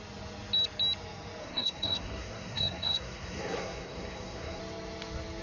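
DJI drone remote controller beeping, a pair of short high beeps about once a second, as it does while the drone returns home or auto-lands. Near the end a steady humming tone starts with a slight bend in pitch and holds for about two seconds.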